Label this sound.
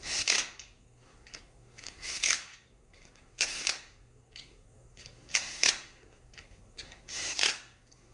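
impact driver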